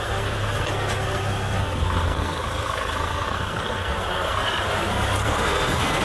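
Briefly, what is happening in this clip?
Kubota M6040 SU tractor's diesel engine running steadily under load while pulling a plow, its note swelling and easing a little.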